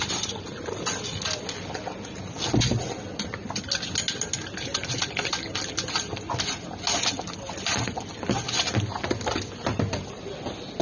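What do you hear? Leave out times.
A small dog eating wet food from a metal bowl: quick wet chewing and licking, with its teeth and tongue clicking against the bowl.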